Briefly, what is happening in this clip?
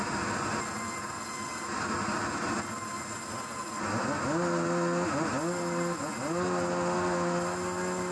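Band sawmill running and cutting timber.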